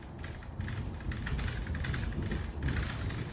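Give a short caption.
Interior ride noise of a Mercedes-Benz eCitaro G articulated electric bus under way: a steady low rumble from the tyres and road, with frequent rattles and knocks from the body.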